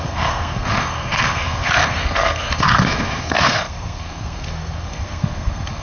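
Hoofbeats of a horse galloping on turf, about two strides a second, loudest about three seconds in and then dying away.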